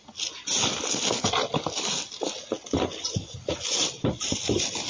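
Clear plastic wrapping crinkling and rustling in quick, irregular crackles as an electric kettle wrapped in it is lifted out of its cardboard box, with the sharpest crackle about four seconds in.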